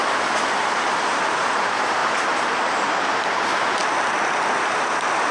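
Steady city street traffic noise, an even hiss with a few faint ticks and no change in level.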